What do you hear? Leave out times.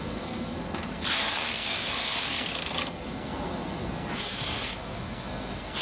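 Steady motor drone of the A/C service machine's vacuum pump evacuating the air-conditioning system.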